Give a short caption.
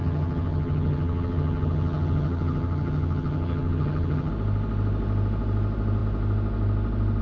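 Excavator diesel engine running steadily, heard from inside the cab while the machine holds a suspended concrete pier.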